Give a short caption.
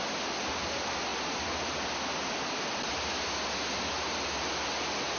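White water cascading over rocks and down a waterfall in a fast mountain stream: a loud, steady rush.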